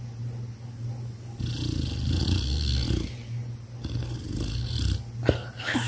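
Boxer dog snoring in its sleep: two long, rattling breaths over a steady low hum, then a sharp click about five and a half seconds in.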